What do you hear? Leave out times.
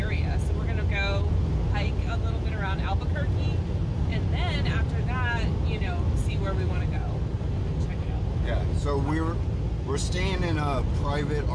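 Steady low drone of a motorhome's engine and tyres at highway speed, heard inside the cab, under conversation.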